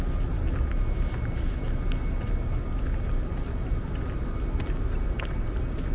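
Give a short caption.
Outdoor street ambience: a steady low rumble of road traffic, with scattered sharp clicks like footsteps and a faint steady hum.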